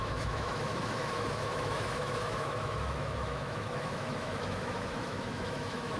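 Boat engines running steadily at sea, a low rumble with a steady whine over it, mixed with wind and water noise.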